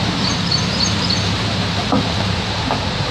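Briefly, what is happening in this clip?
Outdoor ambience.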